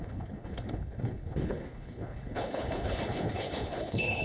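Running footsteps on a hard floor with gear and a replica rifle rattling, an irregular clatter of knocks. Near the end a steady high-pitched beep comes in.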